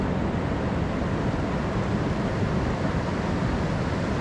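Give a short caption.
River rapids: a steady, even rush of white water.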